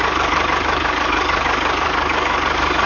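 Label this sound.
tractor engine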